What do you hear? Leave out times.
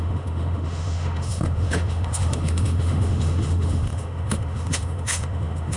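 Scattered small clicks and ticks of a precision screwdriver and pliers working on the plastic and metal parts of an opened DJI Mini 3 Pro drone, over a steady low hum.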